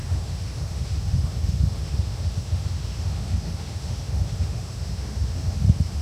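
Outdoor ambience: a low, uneven rumble of wind on the microphone, with faint high chirping in the background.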